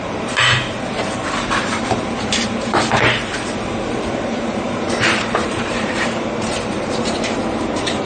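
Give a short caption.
Clatter of a hinged turnover press and kitchen tools handled on a counter: a few sharp clacks.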